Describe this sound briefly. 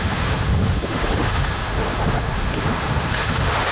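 Wind buffeting the microphone of a hand-held camera carried by a skier going downhill, over the steady sound of skis sliding on snow. Several louder swishes of the ski edges scraping through turns stand out.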